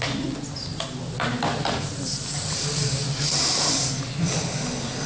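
Handling noise at a lectern while a laptop is set up: scattered light clicks and knocks, with two short hissing rustles close to the microphone about two and three and a half seconds in.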